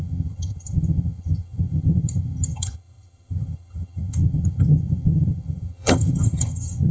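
A fisherman unhooking a small fish by hand in a wooden boat: hands, line and hook make small clicks over a low rumble, and a sharp knock about five and a half seconds in as the fish comes off and drops.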